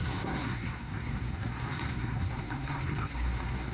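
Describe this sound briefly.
Wood fire crackling under a steaming wok of stew, with a few sharp crackles over a steady low rumble.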